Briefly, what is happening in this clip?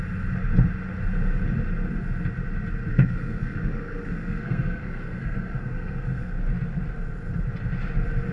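A vehicle's engine running steadily, with tyre and road noise, as it drives over the snow-covered race track.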